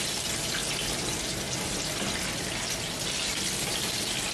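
Chicken wings deep-frying in hot oil: a steady bubbling sizzle, with a few faint clicks of a metal utensil against the pot.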